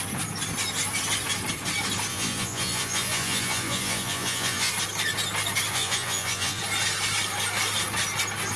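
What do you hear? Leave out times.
Bulldozer working: a steady low engine hum under a dense, rapid clatter like steel tracks running over gravel.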